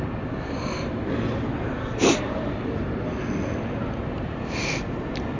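Steady low rumble of night-time city ambience, broken by one short, sharp sound about two seconds in, the loudest moment, and a brief hiss about four and a half seconds in.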